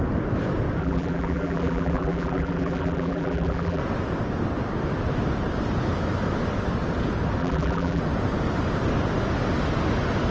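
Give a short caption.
Steady rush of ocean surf with wind buffeting the microphone.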